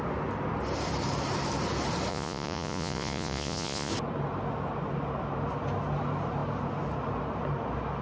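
Kitchen tap water running into a bowl of strawberries being rinsed at the sink, hissing for about three seconds and then shut off abruptly. A steady low rumble runs underneath.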